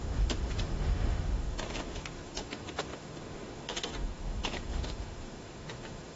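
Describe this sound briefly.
Computer keyboard typing, faint: scattered keystroke clicks in short runs, with a few dull low thumps between them.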